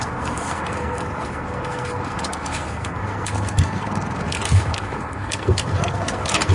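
An English bulldog's paws and claws tapping on concrete and wooden porch steps: faint, irregular clicks and soft thumps from about halfway in. Near the end it cuts abruptly to a louder run of quick squeaky chirps.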